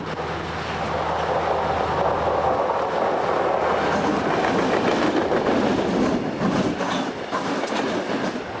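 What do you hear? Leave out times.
Norfolk Southern diesel locomotives passing, engines running and wheels on the rail with rapid clicking over the joints, the noise fading as they pull away.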